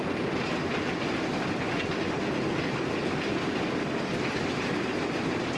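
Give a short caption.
Eidal Model 100 vertical grinder running steadily while grinding wood, its rotor belt-driven by a 100 hp electric motor. It makes a continuous dense clatter of many small ticks as chips are thrown out of the discharge chute.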